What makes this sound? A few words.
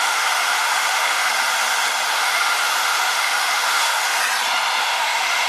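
propane torch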